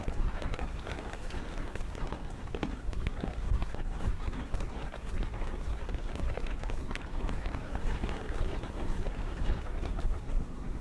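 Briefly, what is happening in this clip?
Steady rain falling on wet streets and paving, with many small drop ticks and a heavy, uneven low rumble of wind buffeting the microphone.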